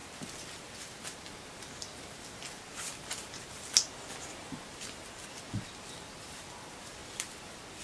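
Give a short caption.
Hair and a flexible plastic Afrithreader being handled as it is wound around the head: faint rustling with scattered light clicks.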